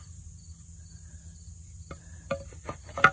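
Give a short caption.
Bow drill with a mullein spindle on a cedar hearth board.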